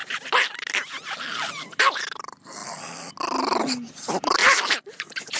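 Small long-haired dog growling and grumbling in uneven spurts, with a short higher, more tuneful stretch about three and a half seconds in.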